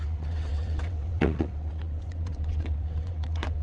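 A small electric power tool whirring briefly as it snugs a bolt, with a few sharp metallic clicks and knocks, the loudest about one and a half seconds in, over a steady low hum.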